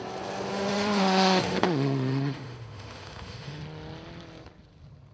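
Mitsubishi Lancer Evolution rally car's turbocharged four-cylinder engine at full throttle, growing louder as it approaches. About one and a half seconds in there is a sharp pop and the revs drop abruptly, then the engine fades as the car pulls away, picking up revs again further off.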